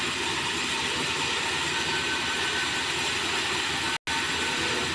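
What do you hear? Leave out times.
Sawmill band saw running and cutting merbau boards: a steady, loud, hissy machine noise.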